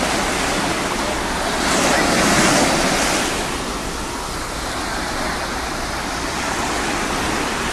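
Ocean surf breaking and washing up a sandy beach, a steady rush that swells about one and a half seconds in and eases again.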